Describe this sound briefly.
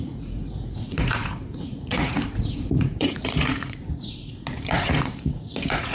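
A metal spoon clinks and knocks in a plastic mixing bowl as chicken is stirred with oil and spices.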